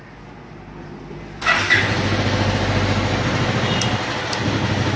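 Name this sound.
motorcycle engine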